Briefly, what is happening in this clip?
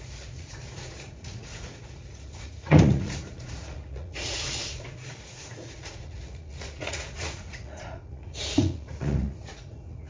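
Stacks of thin paper slips rustling and crinkling as they are picked up, riffled and sorted by hand, with a few dull thumps as bundles are set down.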